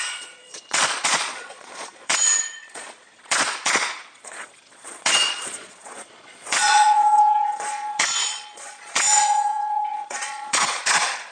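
A series of loud metallic clangs at irregular intervals, about a dozen, each with a bright ring. Two of them, in the second half, ring on steadily for more than a second.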